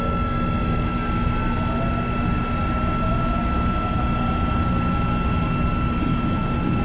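Running noise inside a new Korail Seoul Subway Line 1 electric train car: a steady low rumble of the wheels on the track, with a steady high electrical tone and faint whines slowly gliding in pitch.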